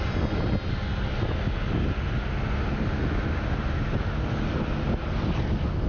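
Wind rushing over a helmet-mounted camera microphone with a motorcycle engine running steadily underneath, riding at an even speed.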